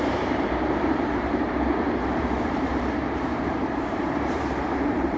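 Steady low rumble and hiss in an underground metro station, echoing off the tiled walls.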